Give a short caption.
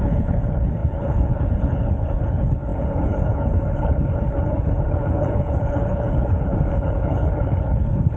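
Wind rushing over the microphone and tyre noise from an Ariel Rider X-Class 52V electric bike riding at speed.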